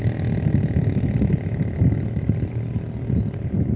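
Wind rumbling on the microphone, with the steady hum of a boat engine on the water fading out over the first two seconds.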